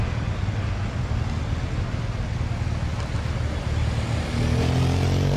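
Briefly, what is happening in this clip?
Road traffic noise as a motorcade of cars drives past: a steady mix of engine hum and tyre noise.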